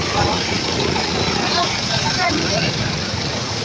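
Street noise: a steady low rumble of vehicles, with faint scattered voices of onlookers talking in the distance.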